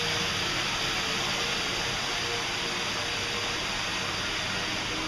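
Steady rush of water from an artificial waterfall running down a rock wall.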